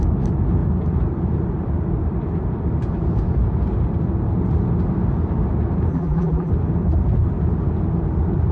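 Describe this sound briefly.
Steady low road and tyre rumble of a car driving at moderate speed, heard inside the cabin.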